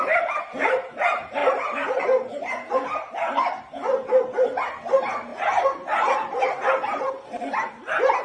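Small dogs barking at a toy train, in quick repeated yaps, several a second.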